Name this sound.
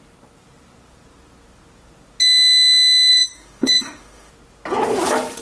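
bread machine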